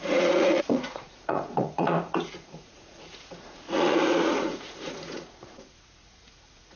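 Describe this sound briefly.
Onefinity Revolution rotary's tailstock carriage slid along its steel guide rods with a rubbing, rasping noise.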